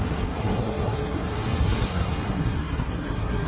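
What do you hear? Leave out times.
Airbus A320-200's jet engines spooling up to takeoff thrust for the takeoff roll.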